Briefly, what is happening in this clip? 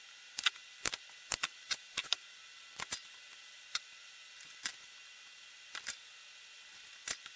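Irregular small clicks and taps of hand tools being handled on a workbench during soldering.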